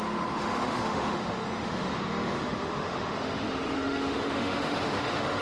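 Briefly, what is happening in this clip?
Rental race kart's motor running continuously at racing speed, its whine rising and falling as the kart speeds up and slows through the corners. There are several louder swells.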